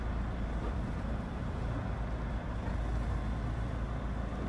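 Fishing boat running at speed: a steady low engine rumble under the rush of water along the hull.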